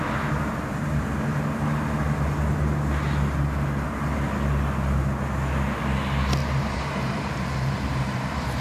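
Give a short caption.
Steady low hum of a running engine, with road traffic noise around it.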